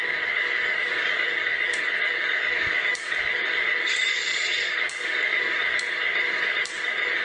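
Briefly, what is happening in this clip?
Simulated diesel truck engine idling, played by the Tamiya Grand Hauler RC truck's onboard sound unit through its small speaker.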